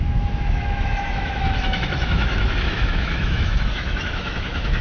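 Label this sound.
freight train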